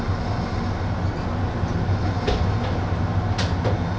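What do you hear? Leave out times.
Steady low hum of an electric train's equipment, heard inside the driver's cab.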